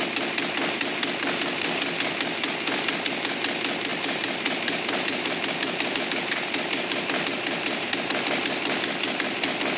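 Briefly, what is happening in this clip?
Hand-cranked Gatling gun firing blanks in a long continuous rapid burst.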